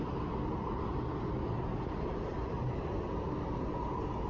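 MTR West Rail Line train running, heard from inside the carriage: a steady rumble of wheels on track with a faint steady whine above it.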